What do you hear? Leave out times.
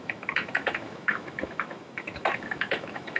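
Computer keyboard typing.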